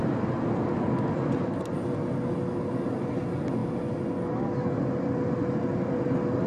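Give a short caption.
Steady mechanical drone with a constant mid-pitched whine running through it, from a running engine or machine.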